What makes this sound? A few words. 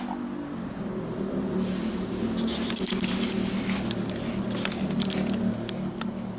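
cat eating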